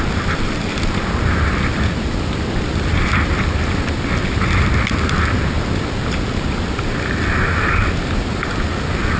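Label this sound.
skis on snow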